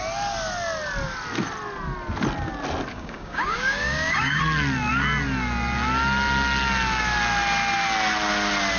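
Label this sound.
model airplane motor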